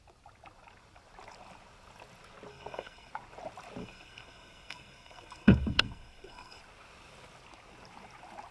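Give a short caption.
Canoe being paddled, with faint water swishes from the paddle strokes.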